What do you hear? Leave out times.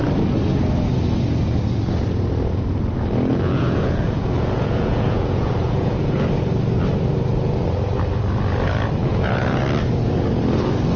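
Sport quad (ATV) engine running under way, its pitch rising and falling as the throttle is worked, with the engines of other dirt bikes and quads riding alongside in the mix.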